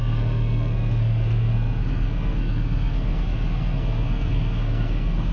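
John Deere 8100 tractor's six-cylinder diesel engine running steadily while it pulls a disc harrow, heard inside the cab as a low drone. About two seconds in its note drops a little and softens.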